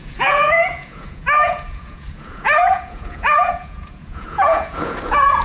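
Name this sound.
dog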